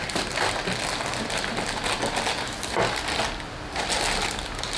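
Clear plastic bags around plastic model-kit parts crinkling and rustling as the parts are handled and laid down, with a sharp tap about three seconds in.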